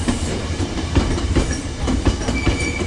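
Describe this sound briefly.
Tokyo Metro 03 series train rolling slowly by as it pulls into a siding: a steady rumble with the wheels clacking repeatedly over rail joints and points.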